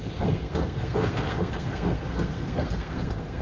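Inyo, an 1875 Baldwin 4-4-0 steam locomotive, heard from inside its cab while running slowly: a steady rumble and hiss with a rhythmic beat of about three strokes a second that fades after about two seconds.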